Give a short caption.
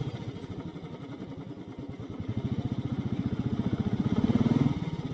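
Royal Enfield Classic single-cylinder motorcycle engine running at low revs in a fast, even beat while riding a rough off-road track, the throttle eased off and opened again.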